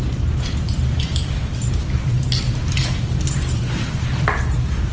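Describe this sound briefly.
A small dog on a leash sniffing along a row of cardboard boxes: scattered short sniffs and soft jingles of its harness and leash hardware over a steady low room hum.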